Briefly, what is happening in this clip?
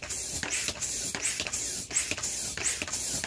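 Air pump running steadily, blowing air through a hose into a vinyl inflatable ATV, with constant crinkling and crackling of the vinyl as it unfolds and fills.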